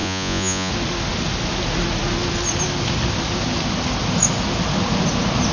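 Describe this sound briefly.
A small bird giving short, very high chirps several times, two of them clearly louder than the rest, over a faint low background hum.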